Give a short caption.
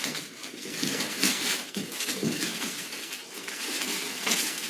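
Wrapping paper being torn and crumpled off a large gift box, in irregular bursts of rustling and ripping.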